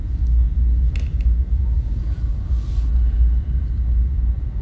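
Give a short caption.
Deep, steady low rumble, a horror-film sound-design drone.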